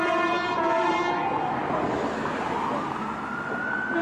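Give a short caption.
Los Angeles Fire Department rescue ambulance siren wailing in slow rising and falling sweeps, responding to an emergency.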